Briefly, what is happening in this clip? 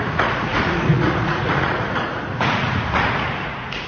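Table tennis balls clicking sharply off bats and tables, a few hits spaced irregularly, ringing in a large echoing hall.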